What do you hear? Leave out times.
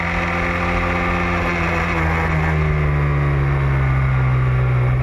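Onboard sound of an open-wheel single-seater race car's engine at racing speed. The pitch climbs slowly as it pulls.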